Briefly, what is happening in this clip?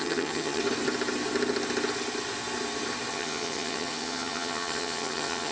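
Warco lathe running with a 12 mm end mill turning in the headstock collet at about 376 rpm, milling a slot: a steady motor and spindle hum with the rough grinding of the cutter in the metal.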